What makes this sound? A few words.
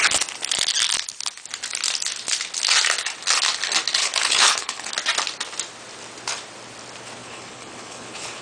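foil wrapper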